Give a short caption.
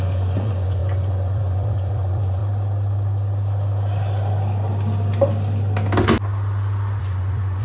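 A steady low electrical hum from a running appliance.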